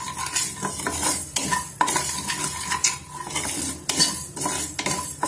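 Wooden spatula stirring dry-roasting mustard, fenugreek and cumin seeds in a metal kadai: repeated scraping strokes, about two or three a second, of wood and seeds against the pan.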